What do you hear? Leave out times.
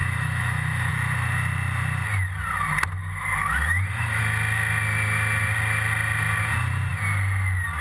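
Onboard sound of a Formula Predator's single-seater's 600cc motorcycle-derived engine driven hard on track. The revs rise and drop back several times as it accelerates, shifts and lifts off for corners.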